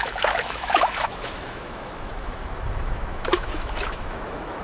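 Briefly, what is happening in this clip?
Shallow lake water splashing and trickling around hands at the shoreline as a brook trout is released.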